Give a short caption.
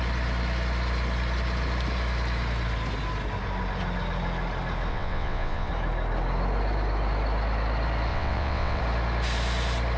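1988 Mack CF fire truck's diesel engine running under way.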